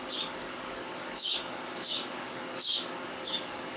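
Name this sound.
baby bird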